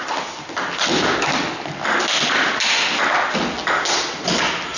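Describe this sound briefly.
Table tennis rally.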